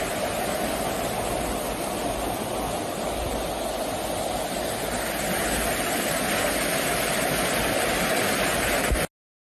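Spring-fed river running fast over rocks in rapids, a steady rushing of water. Just before the end there is a short sharp thump, then the sound cuts off suddenly.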